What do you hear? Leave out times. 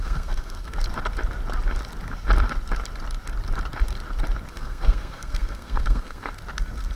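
Cross-country skis sliding and scraping on packed snow, with irregular clicks of ski poles planting, over a low rumble of wind on the microphone.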